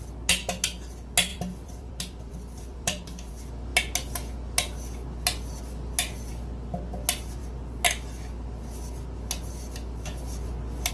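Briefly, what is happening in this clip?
Metal tube cake pan being turned and tapped by hand to spread flour over its oiled inside: a string of irregular sharp metallic knocks and clinks, sometimes several in quick succession.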